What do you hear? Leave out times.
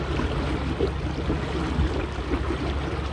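Water washing and lapping along the hull of a small boat moving slowly under an electric outboard, over a steady low hum.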